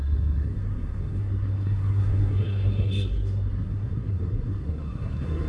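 Steady low rumble of city road traffic, with a brief high-pitched sound a little after two seconds in.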